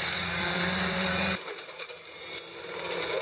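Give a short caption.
Brown Raptor prototype forestry mulching head, driven by a 13 GPM hydraulic motor on a CAT 305.5 mini excavator, spinning and chewing through saplings and brush, with splintering, cracking wood over the steady hum and whine of the excavator's engine and hydraulics.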